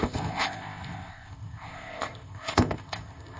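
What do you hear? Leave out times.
Two Beyblade Burst spinning tops, Fangriff F2 and Phantazus P2, whirring steadily as they spin in a plastic stadium. Several sharp clacks mark where they hit each other and the stadium walls.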